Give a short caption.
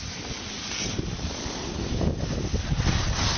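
Wind buffeting the microphone in heavy gusts while skiing downhill, with a hiss of skis sliding on snow that swells and fades through the turns.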